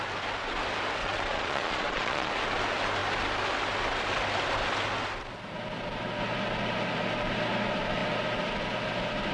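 A steady rushing hiss with no pitch to it. About five seconds in it drops away and gives way to the steady hum of a hood-type hair dryer running, with several steady tones in it.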